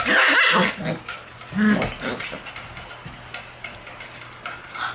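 Shiba Inu puppy yapping: a loud high-pitched burst right at the start, followed by a longer one, and a shorter, lower bark about one and a half seconds in. After that there are only faint clicks.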